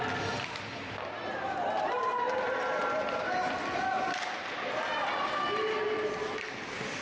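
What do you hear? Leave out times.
Spectators at an ice rink yelling and cheering during a youth hockey game, several long held shouts rising and falling. Scattered sharp knocks of sticks and puck on ice and boards come through between the shouts.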